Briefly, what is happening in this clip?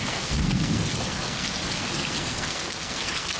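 Heavy downpour hissing steadily.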